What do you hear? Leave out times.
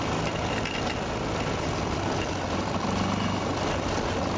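Honda TRX 350 ATV's single-cylinder four-stroke engine running steadily as the quad rides downhill through powder snow, its low drone under a constant loud rush of wind and vehicle noise.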